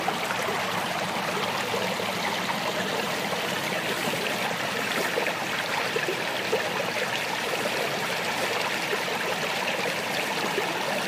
Recording of small brook at Vassar College. Recorded using iPhone 5c during February 2015 from small bridge.
NY, USA, 28 February 2015